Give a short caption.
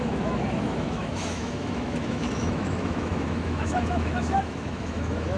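Vehicle horn honking.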